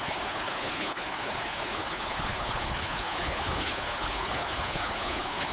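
River water rushing over rocks and rapids, a steady noise.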